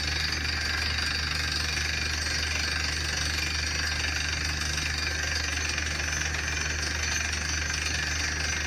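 Truck-mounted DTH borewell drilling rig at work: the steady drone of its engine and air compressor driving the down-the-hole hammer, with a rush of compressed air blowing rock cuttings and dust out of the borehole.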